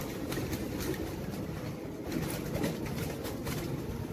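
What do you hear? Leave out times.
Racing pigeons cooing together in the loft over a steady low rumble.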